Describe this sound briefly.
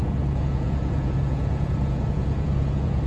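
Helicopter cabin noise in flight: a loud, steady drone of the rotor and engine, with a few faint steady whining tones above it.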